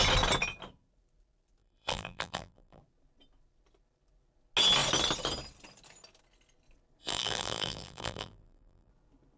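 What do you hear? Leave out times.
Glass bottles dropped one at a time into a glass recycling bottle bank, each landing with a crash and clatter of breaking glass, heard from inside the bin.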